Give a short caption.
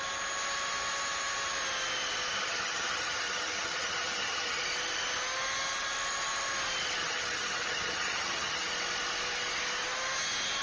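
Parkside PSTK 800 C3 800 W jigsaw switched on and cutting a 20×2 mm steel flat bar with a metal-cutting blade, pendulum action engaged. The motor whine runs loud and steady over the rasp of the blade, its pitch dipping and recovering a few times.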